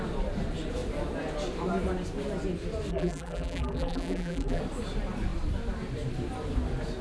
nikkō, tōshō-gu shrine, inside temple building
inside one of the temple buildings, steps of the barefeet visitors
international city scapes and topographic field recordings